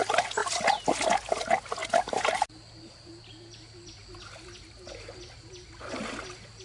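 Muddy pond water splashing and sloshing. It breaks off abruptly about two and a half seconds in, leaving a quieter stretch in which a short animal call repeats about three times a second over a low steady hum.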